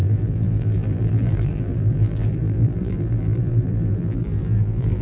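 Steady low rumble of a car driving, heard from inside the cabin: engine and tyre road noise.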